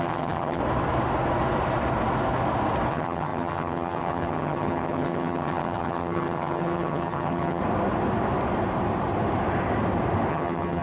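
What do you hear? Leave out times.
Boeing 737-800 airliner with CFM56 turbofan engines flying overhead on its landing approach.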